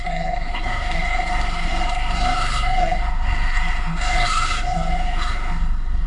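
Key-cutting machine's small electric motor whining at a steady pitch, dipping briefly a few times as if loaded by the cut, over a constant low hum.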